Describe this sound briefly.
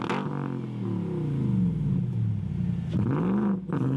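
BMW E53 X5 engine revving through a straight-through custom exhaust, the revs falling away after each blip, with a rapid string of sharp pops and bangs from the exhaust: the backfires of its WOT-box fireball setup.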